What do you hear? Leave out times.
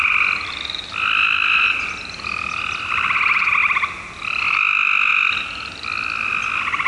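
Western chorus frogs and gray treefrogs calling in a pond chorus.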